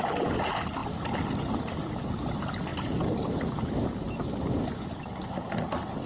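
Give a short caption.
Steady wind and water noise around a fishing kayak.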